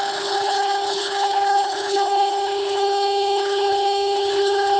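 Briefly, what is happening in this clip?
A 2.2 kW water-cooled Chinese CNC router spindle running free with a steady whine. Its pitch sinks briefly.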